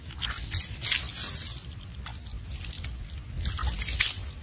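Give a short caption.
Hands scooping and packing loose, dry, crumbly soil: faint gritty crunching and scraping in irregular strokes.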